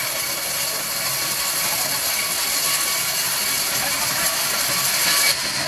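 Large bandsaw mill blade sawing lengthwise through a palm log, a steady high hiss of cutting. The sound swells and then drops off suddenly about five and a half seconds in, as the cut ends.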